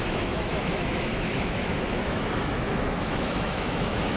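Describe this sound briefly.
Muddy flash-flood river in spate, the torrent rushing with a loud, steady noise of water.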